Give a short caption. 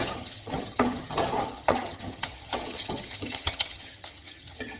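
Curry leaves dropped into hot mustard oil for a dal tadka.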